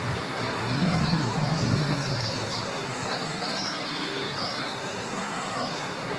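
Several small birds, startled, calling with many quick high chirps and short falling notes, over a steady hiss of forest background noise.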